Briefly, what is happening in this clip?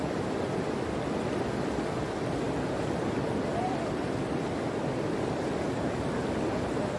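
Running water flowing steadily, an even sound without breaks or changes.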